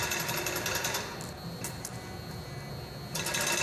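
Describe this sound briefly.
Manual chain hoist clicking fast as its hand chain is pulled, hoisting the top half of a jet engine's compressor case.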